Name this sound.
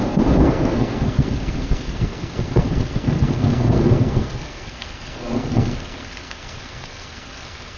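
thunderstorm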